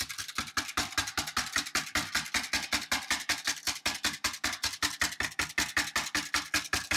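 Wire whisk beating cornstarch into water inside an opened metal can, the wires clattering against the tin walls in fast, even strokes, about six or seven a second.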